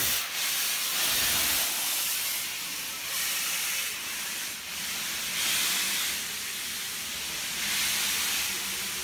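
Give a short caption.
Peppercorn A1 Pacific steam locomotive 60163 Tornado venting steam from low at its front in a loud, steady hiss.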